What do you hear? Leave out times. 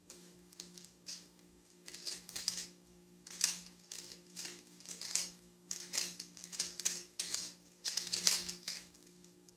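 Guoguan Yuexiao 3x3 speedcube turned at speed.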